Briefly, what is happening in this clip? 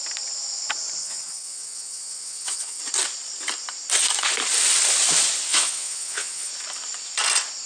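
An egrek, a sickle on a long pole, hacking and scraping at an oil palm to cut a ripe fruit bunch loose.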